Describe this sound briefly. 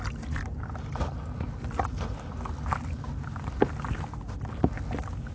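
White sand-cement block being crumbled by hand over a basin of water: many scattered sharp crackles and crunches as pieces break off, with crumbs dropping into the water and hands sloshing and squishing in it.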